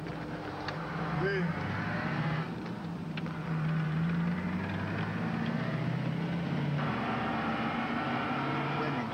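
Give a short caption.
Range Rover engine running while the vehicle drives, heard from inside the cabin, its pitch shifting up and down with changes in engine speed.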